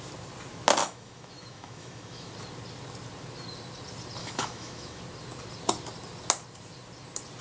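Small metallic clicks and taps of tweezers and tiny parts on a Synchro-Compur leaf shutter during reassembly, about five in all. The sharpest comes about a second in.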